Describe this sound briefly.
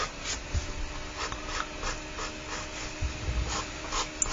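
Pencil drawing a light curve on drawing paper.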